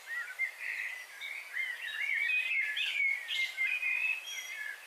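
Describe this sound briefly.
Birds chirping and singing in short irregular bursts of twittering calls.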